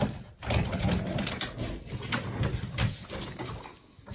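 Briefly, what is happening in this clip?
Rustling and scuffling as a litter of young puppies squirms and crawls over denim bedding, with several short scraping hisses.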